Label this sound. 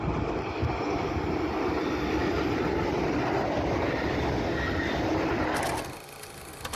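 train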